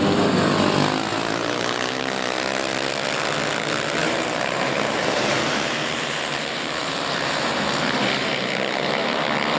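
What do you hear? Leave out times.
Dirt track racing motorcycle engines revving hard, their pitch rising and falling as the riders slide through the turns.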